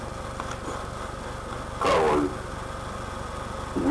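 A steady low hum with a fast, even pulse, like a small motor or fan. About halfway through it is broken by a short, louder voice-like sound that falls in pitch.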